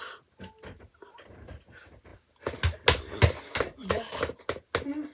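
Close handling noise: a run of irregular knocks and rustles from a ball being handled right against the microphone, starting about two seconds in. Breathing comes before it.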